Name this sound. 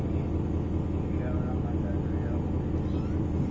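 traffic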